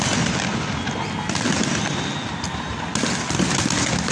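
Aerial fireworks display: a dense, unbroken barrage of shell bursts and crackle, many bangs overlapping over a continuous low boom.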